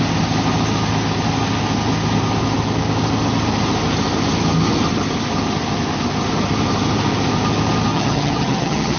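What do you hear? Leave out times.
Stationary wheat thresher running steadily while straw is fed in.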